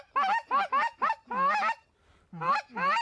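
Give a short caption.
Goose call blown in fast runs of honks and clucks. Each note breaks sharply upward in pitch.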